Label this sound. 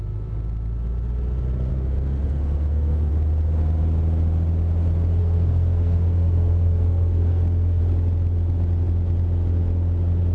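aircraft engine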